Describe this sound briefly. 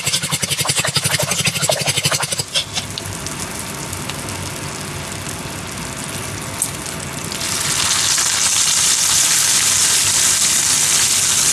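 Bacon strips sizzling in a frying pan.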